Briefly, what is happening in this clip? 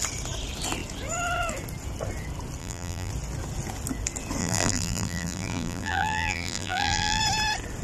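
Kittens mewing.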